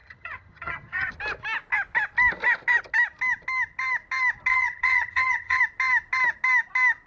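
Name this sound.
junglefowl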